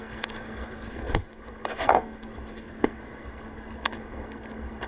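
Scattered clicks and rustles of a strip of electrical tape being handled and pressed onto a small circuit board, with a sharp knock a little over a second in and a louder rustle about two seconds in.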